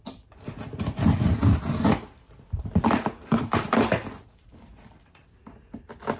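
Packing tape being cut and torn off a cardboard shipping box: irregular scratching and ripping, with a short lull about four and a half seconds in.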